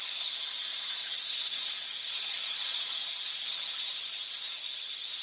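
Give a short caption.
Liquid nitrogen hissing steadily as it runs from a hose into the CXT 353 aliquotter's reservoir and boils off into vapour.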